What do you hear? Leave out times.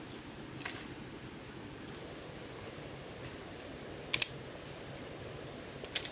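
Dry sticks and twigs snapping and clattering as firewood is picked up by hand: a few sharp cracks.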